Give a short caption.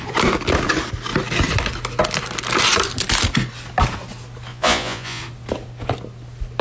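A cardboard trading-card hanger box being opened by hand and its stack of cards pulled out: scattered tearing, crinkling and sharp clicks, with a steady low hum underneath.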